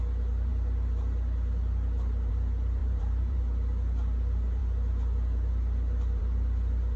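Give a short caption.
Steady low electrical hum with a faint higher buzz, unchanging throughout, from the small speaker wired by aux cord to the portrait display instead of the portrait's soundtrack: something is wrong with the audio setup.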